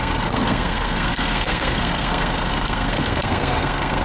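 Steady low rumble of a car heard from inside the cabin, with a few light clicks.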